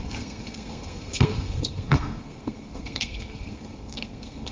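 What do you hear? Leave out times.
Basketball bouncing on a hard court: a series of separate, irregularly spaced thuds.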